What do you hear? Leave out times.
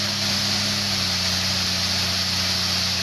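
Komatsu PC300 hydraulic excavator's diesel engine running under working load as it digs and loads coal.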